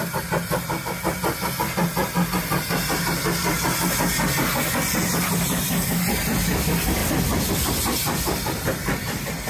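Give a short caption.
Steam locomotive arriving with a train of coaches.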